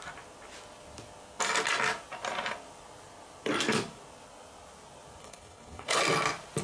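Small plastic K'nex pieces clattering and clicking off-camera in short bursts: one about a second in, a brief one near the middle, and a longer run of clicks near the end.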